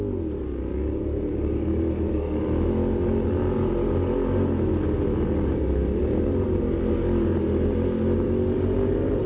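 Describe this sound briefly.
Side-by-side UTV engine running under load, its revs rising and falling as the throttle is worked.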